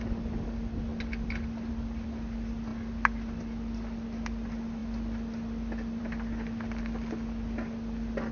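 Scattered small clicks and taps of metal tools and parts being handled during a truck wheel repair, with one sharp click about a third of the way in, over a steady low hum.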